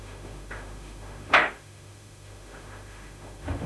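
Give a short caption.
Knocks and bumps of objects being handled.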